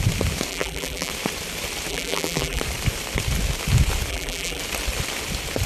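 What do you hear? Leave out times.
Rain falling steadily with a high hiss, and many scattered sharp ticks of single drops striking a surface. Low rumbles swell and fade now and then.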